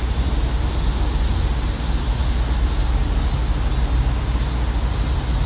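Steady low rumble with a hiss over it, an outdoor background noise with no distinct events.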